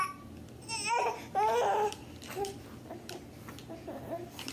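A five-month-old baby babbling and squealing in three short high-pitched bursts in the first two seconds, one with a quick wavering pitch, then only faint sounds.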